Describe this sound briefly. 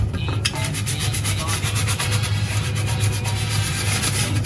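A stiff natural-fibre bristle brush scrubbing the soapy black insert of an air fryer in quick, repeated strokes.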